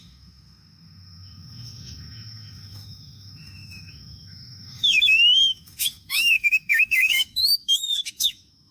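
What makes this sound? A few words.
magpie-robin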